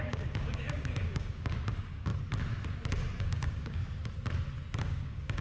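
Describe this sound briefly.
A basketball dribbled hard and fast on a hardwood gym floor, a quick continuous run of bounces, with voices in the background.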